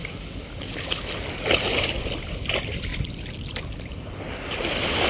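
Gentle surf washing up over sand at the water's edge, the wash swelling again near the end, with a few short splashes near the middle.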